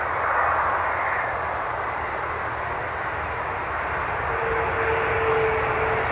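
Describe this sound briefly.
Boeing 767-300 airliner's jet engines during its landing: a steady rushing roar that grows slowly louder.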